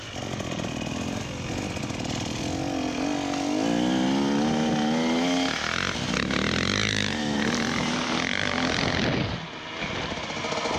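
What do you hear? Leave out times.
KTM motocross dirt bike engine being ridden hard, revving up and dropping back repeatedly through shifts and corners.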